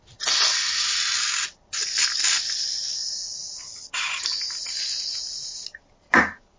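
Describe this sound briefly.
A dull thump.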